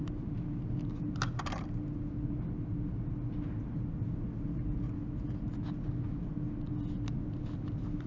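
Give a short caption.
A steady low background hum with a constant tone, over which come a few small sharp clicks and light scratches as correction tape is rolled over paper and a pen writes.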